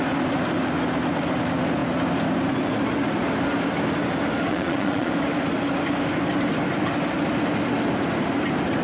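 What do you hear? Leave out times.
Zoomlion EH100E rice combine harvester running steadily as it drives and cuts through the paddy, its engine and threshing machinery making a continuous loud drone.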